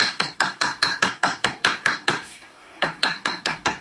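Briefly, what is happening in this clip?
Small ball-pein paint hammer tapping rapidly on 0.8 mm oil-resistant gasket paper laid over a metal crankcase cover, cutting out a paper joint against the cover's edge.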